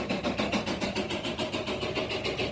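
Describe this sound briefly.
Steam traction engine working under load against a belt-driven dynamometer, its exhaust beating in a fast, even rhythm without a break.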